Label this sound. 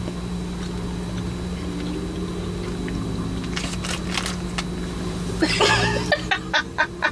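laughter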